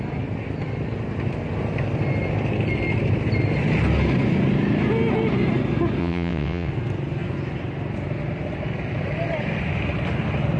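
A motor vehicle's engine running steadily, louder for a few seconds near the middle as it draws closer, with faint voices in the background.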